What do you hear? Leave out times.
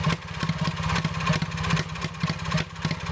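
1934 Villiers WX11 (WBH variant) 2.5 hp hopper-cooled single-cylinder two-stroke stationary engine running steadily on its centrifugal governor, with a noisy, rapid, even exhaust beat.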